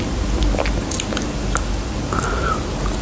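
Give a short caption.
Close-miked eating sounds: soft chewing and wet mouth clicks of someone eating ice-cream cake.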